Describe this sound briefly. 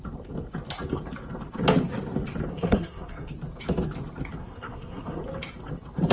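Cucumbers being spooned out of warm pickling brine into a glass bowl: light, irregular clinks and knocks of the spoon and cucumbers against the glass bowl and the enamel pot.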